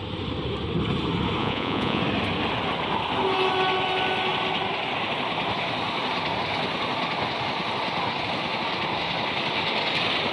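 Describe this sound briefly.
Passenger train of economy coaches passing close by at speed: a steady rush of wheels on rails and rolling coaches.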